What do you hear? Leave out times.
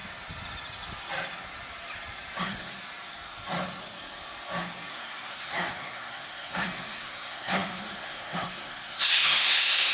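Steam locomotive getting under way.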